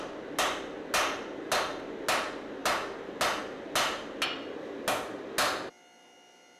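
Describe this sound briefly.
Hand hammer striking a red-hot knife blade on an anvil.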